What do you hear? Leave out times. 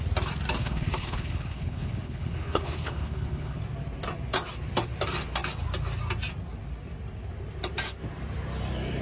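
Metal spatula scraping and clicking against a large steel wok as noodles are stir-fried and scooped out, with frying sizzle, over a steady low rumble.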